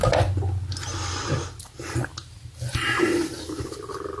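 Eating sounds: a person chewing and breathing, with a few clicks and scrapes of a spoon in a stainless steel tray.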